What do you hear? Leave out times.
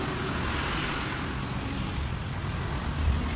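Steady low rumble of motor-vehicle noise in the background.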